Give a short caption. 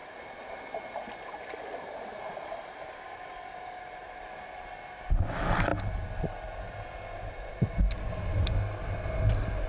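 Underwater sound heard through a GoPro Hero 3's waterproof housing: a steady muffled hiss.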